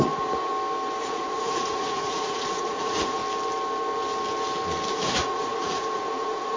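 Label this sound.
machine hum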